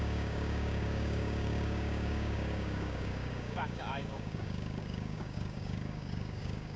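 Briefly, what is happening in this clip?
Honda EU20i inverter generator's small single-cylinder four-stroke engine pull-started on choke, catching at once and running on its test run after an oil, spark plug and air filter service.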